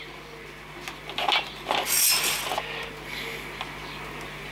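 Curved hook blade scraping and cutting through 3mm PVC Foamex board under light pressure, in a few short scratchy strokes about a second and a half and two seconds in, then fainter scraping.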